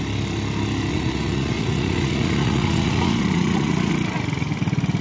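Small motorcycle engine running under load as the bike, weighed down with baskets of fish, is worked slowly along a muddy track. Its note changes about three seconds in and becomes an uneven putter near the end.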